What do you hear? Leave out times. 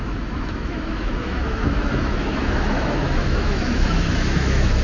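City street traffic: a car drives past close by.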